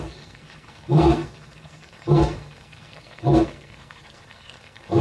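Lion roaring: the closing run of a roaring bout, five short deep grunts a little over a second apart, with the gaps slowly widening.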